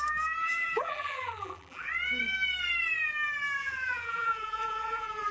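Domestic cat yowling defensively at fake wolf-paw gloves reaching toward it, a threatened cat's warning call. A drawn-out yowl trails off about a second in, a short one follows, then one long yowl from about two seconds in that slowly falls in pitch.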